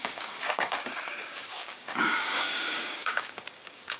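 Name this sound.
cordless drill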